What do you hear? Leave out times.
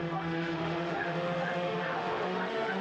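Several short-track stock cars racing around a paved oval, their engines running hard. The engine pitch rises and falls again and again as the cars accelerate and lift through the turns.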